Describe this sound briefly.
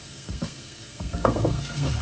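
Minced garlic frying in a little oil in a nonstick frying pan, a light steady sizzle as it browns toward golden.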